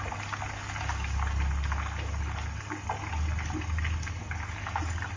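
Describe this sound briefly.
Battered banana fritters deep-frying in hot oil in a pan: a faint, steady sizzle of many small crackles and pops.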